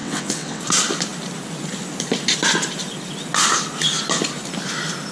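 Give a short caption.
Pickleball paddles striking a plastic pickleball in a rally: a string of sharp pops at uneven intervals, about five loud ones with fainter knocks between them.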